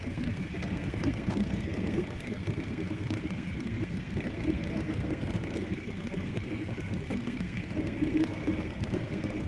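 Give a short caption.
Prusa Mini 3D printer running a print: its stepper motors sing in short, shifting tones as the print head and bed move, over a steady whir.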